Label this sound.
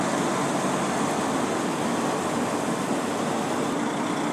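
dump truck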